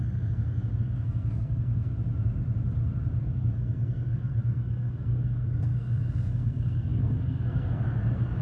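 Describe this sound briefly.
Tokaido Shinkansen Nozomi train running, heard inside the passenger cabin as a steady low rumble.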